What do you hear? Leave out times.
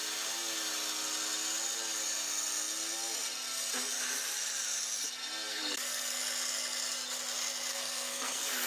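Bench band saw running and cutting a curve through a wooden board.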